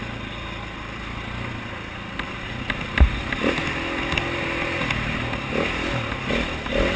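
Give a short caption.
KTM 450 XC-W dirt bike's single-cylinder four-stroke engine running on rough singletrack, its sound rising and falling with the throttle. Frequent short clatters and knocks from the bumps shake the camera.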